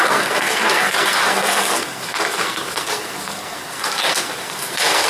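Disposable medical gloves being pulled onto the hands: plastic rustling for the first couple of seconds, then quieter handling with a few short sharp clicks.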